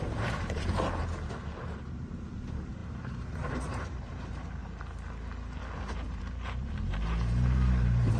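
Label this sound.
SUV engine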